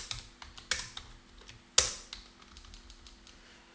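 Computer keyboard being typed on: scattered key clicks in short runs, with the loudest keystroke about two seconds in.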